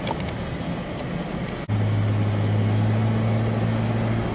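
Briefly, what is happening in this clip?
Four-wheel-drive vehicle driving on hard beach sand, heard from inside the cabin: a steady engine and tyre drone.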